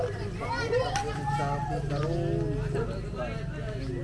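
Voices of people talking and calling out, including children's high-pitched voices, over a steady low hum.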